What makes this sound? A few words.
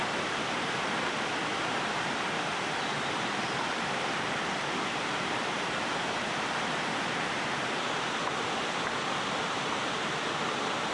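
river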